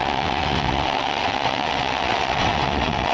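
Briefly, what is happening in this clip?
A JR Kyushu 821 series electric train passes through a station at speed.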